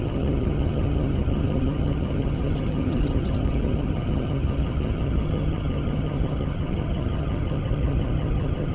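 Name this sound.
car engine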